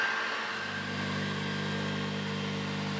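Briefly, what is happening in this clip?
Hoover Exclusive Dirtsearcher 275-watt upright vacuum cleaner running, its motor giving a steady hum with a high whine while its beater brush sweeps rolled oats and tea leaves off the carpet.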